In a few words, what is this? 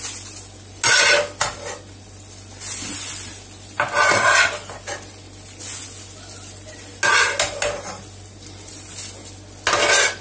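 spoon and pot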